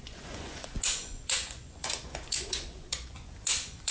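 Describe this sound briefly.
Click-type torque wrench clicking on 12 mm camshaft cap bolts of a Kia 2.4 GDI cylinder head.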